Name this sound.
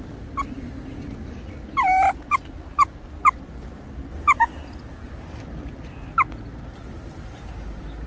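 meerkat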